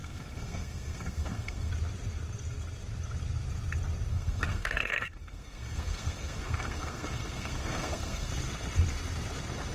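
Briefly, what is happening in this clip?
Studebaker M29C Weasel's six-cylinder engine running with a steady low drone as the tracked vehicle drives through brush.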